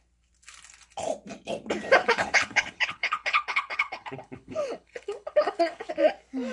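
Two children laughing hard in rapid bursts, mixed with the crisp crunch of a cheese puff being chewed.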